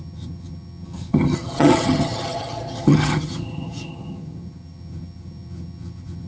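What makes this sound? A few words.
pencil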